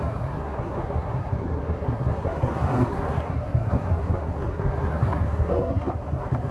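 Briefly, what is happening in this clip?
Shallow surf washing on a sandy beach and water sloshing around stingrays thrashing in the shallows, over a steady wind rumble on the microphone.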